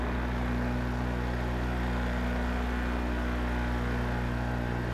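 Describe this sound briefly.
Paramotor engine and propeller running steadily at cruise in flight.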